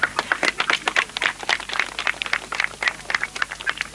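A small crowd clapping, with individual hand claps distinct in an irregular patter of several a second.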